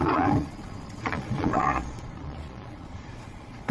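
A framed picture being pulled down from an overhead garage storage rack: scraping and creaking of the frame against the rack twice, then a sharp knock near the end.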